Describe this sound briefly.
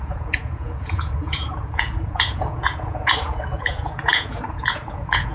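Close-miked mouth sounds of a child eating ice cream.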